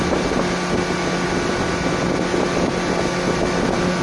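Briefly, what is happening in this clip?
Motorboat engine running at a steady speed while the boat is underway, with wind on the microphone and water rushing past the hull.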